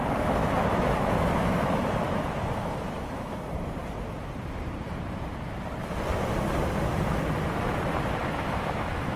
南興村, Dawu Township - Sound of the waves
Sound of the waves, The weather is very hot
Zoom H2n MS +XY